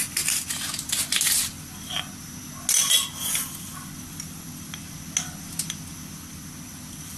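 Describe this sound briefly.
Packaging being handled close by: rustling and crinkling.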